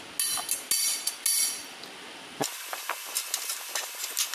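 Metal conduit and its push-button spring clip clicking and clinking as they are handled: four sharp metallic clicks with a short ring in the first second and a half, then lighter, quicker clicks and rattles as the half-inch conduit is slid inside the larger pole.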